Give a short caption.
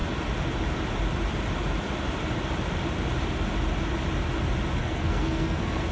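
Steady cabin noise of a moving car on a snow-covered road: engine and tyre rumble, heavy in the low end, with a faint steady hum.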